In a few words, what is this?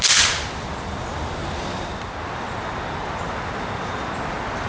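air rifle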